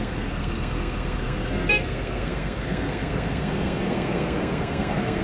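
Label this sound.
bus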